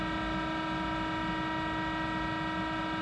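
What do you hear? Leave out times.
Monarch 10EE lathe running steadily, its drive and spindle giving an even hum and whine of several fixed pitches that does not change.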